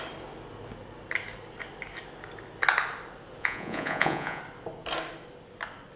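AAA batteries being fitted into a plastic remote control's battery compartment: a scattering of small clicks and taps, the sharpest about two and a half seconds in.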